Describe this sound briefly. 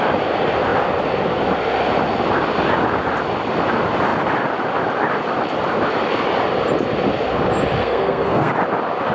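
Twin Pratt & Whitney PW150A turboprops of a Bombardier Dash 8 Q400 running steadily on the runway, a continuous dense propeller and engine noise.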